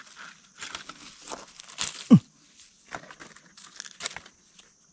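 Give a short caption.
Knife and gloved hands working in dry soil and leaf litter to cut mushrooms out: scattered rustling of dry leaves and scraping of earth, over a steady faint high hiss.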